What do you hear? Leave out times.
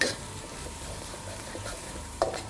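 Chopped shrimp sizzling in oil in a stainless steel wok as a metal wok spatula stirs and scrapes it, with irregular clinks of the spatula against the pan over the steady frying hiss.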